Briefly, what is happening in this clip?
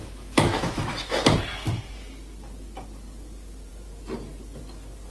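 Steel locking pliers clanking and knocking on a large keel bolt nut set in a wooden floor timber as they are clamped on and heaved to break the nut loose.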